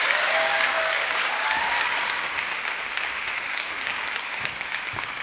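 Audience applauding at the end of a talk, loudest at first and slowly thinning out into more scattered, separate claps.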